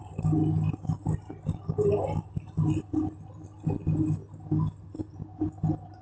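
Chicken adobo's thick soy-vinegar sauce simmering in a pot, bubbling with small irregular pops and crackles over a low steady hum.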